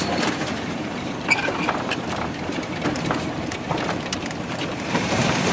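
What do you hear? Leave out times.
Vehicle driving slowly over a rough sandy dirt track, heard from inside the cab: a steady low engine and tyre rumble with scattered small knocks and rattles.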